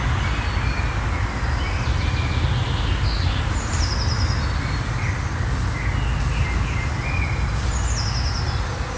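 Woodland songbirds calling: scattered short chirps and two brief rapid trills, about four seconds in and again near the end, over a steady low rumble.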